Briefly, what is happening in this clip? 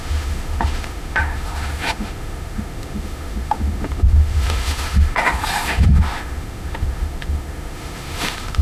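Spatula scraping and knocking inside a steel bowl while cooked clam fry is scooped out onto a plate, in scattered short strokes with pauses between.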